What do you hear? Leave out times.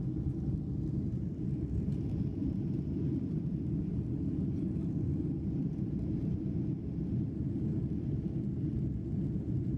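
Boeing 767-300ER's Pratt & Whitney turbofan engines at takeoff thrust, heard from inside the passenger cabin as a steady low rumble through liftoff and the initial climb.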